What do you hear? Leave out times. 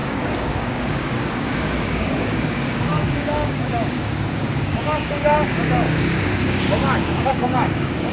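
Street ambience of road traffic.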